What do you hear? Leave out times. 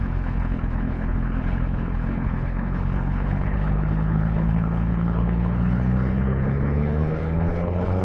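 Suzuki GSX-R1000's inline-four engine under way, with wind and road rush.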